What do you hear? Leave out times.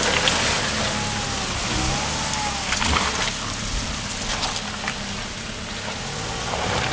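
Off-road vehicle engines running, with a steady hiss of noise, as the vehicles crawl along a muddy track.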